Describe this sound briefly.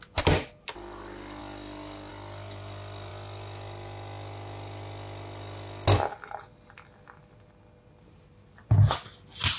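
Light clicks and knocks of kitchen handling, with a capsule coffee machine's lever shut with two firm clunks.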